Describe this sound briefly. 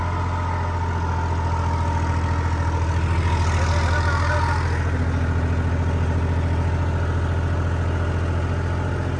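New Holland tractor's diesel engine running steadily under load while it pulls a wide, fully opened disc harrow.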